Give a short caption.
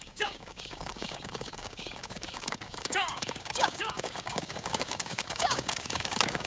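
Hooves of several horses galloping on a dirt trail: a fast, dense clatter that grows louder as they come closer. A few short cries rise over the hoofbeats.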